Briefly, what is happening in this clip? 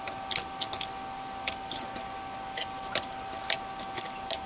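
Typing on a computer keyboard: faint, irregular key clicks, a few of them louder than the rest.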